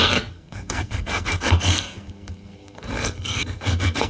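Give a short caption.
Kitchen knife chopping leek and cucumber on a cutting board.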